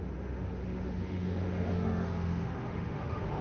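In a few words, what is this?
engine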